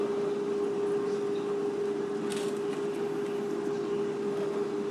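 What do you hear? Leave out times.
Hands tossing raw shrimp in oil and spice rub in a stainless steel mixing bowl: wet rubbing and scraping.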